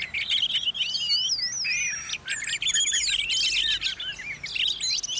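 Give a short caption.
Several orange-headed thrushes (anis merah, Geokichla citrina) singing at once. It is a loud, unbroken stream of rapid, varied whistled phrases and chatter, with the songs overlapping.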